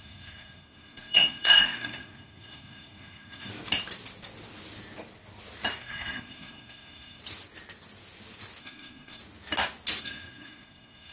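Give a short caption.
Metal spoons clinking and tapping against glass bowls while chicken pieces are spooned from the marinade onto a flour and biscuit-crumb coating. The clinks are scattered.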